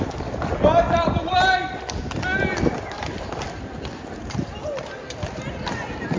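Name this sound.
horse hooves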